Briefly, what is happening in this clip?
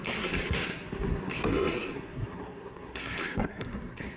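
Scattered knocks and bumps with stretches of rustling, over a steady room hum and faint indistinct voices.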